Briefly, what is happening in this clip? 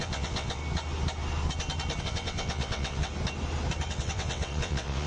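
Piling drill rig at work: its engine runs with a steady low hum under a fast, continuous rattling clatter as the drill works into the ground.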